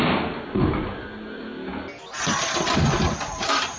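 A few short, sharp knocks and thumps, two in the first second and a quick cluster of them near the end.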